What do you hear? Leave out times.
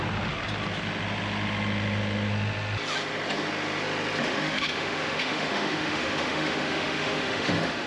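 Wood-Mizer LT70 Super Wide portable sawmill running: a steady machine drone with several held tones.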